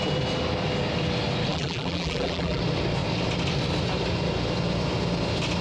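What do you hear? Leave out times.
Interior of a Volvo 7700 city bus on the move: the diesel engine and drivetrain run steadily, heard through the cabin, with a faint whine that rises in pitch several times as the bus gathers speed.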